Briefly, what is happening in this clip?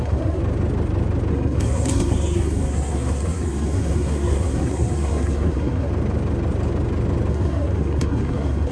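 Diesel bus engine running steadily with a deep low hum, heard inside the bus.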